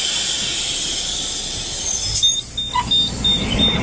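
Apron bus's pneumatic doors opening with a sudden loud hiss. About halfway through, a click, then a quick run of five short high beeps.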